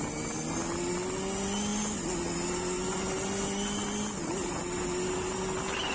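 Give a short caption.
Honda motorcycle engine pulling through the gears while riding.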